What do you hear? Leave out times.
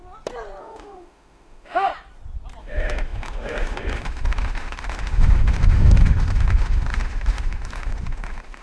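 Tennis rally on a grass court: the ball is struck back and forth with sharp racket knocks and short grunting cries from the players.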